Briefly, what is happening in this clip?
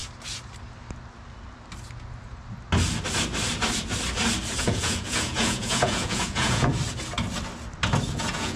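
Ryobi 2000 PSI electric pressure washer motor running with a steady whine.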